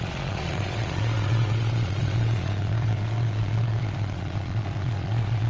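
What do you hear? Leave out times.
MV Agusta Brutale 1000RR's 998 cc inline-four idling steadily.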